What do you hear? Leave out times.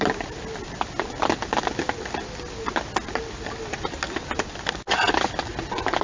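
Rain pattering in irregular drops, with a few louder, denser spells.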